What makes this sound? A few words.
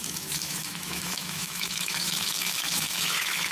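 frying food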